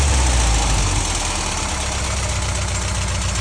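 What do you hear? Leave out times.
1971 VW Super Beetle's air-cooled flat-four idling steadily through a new MagnaFlow muffler.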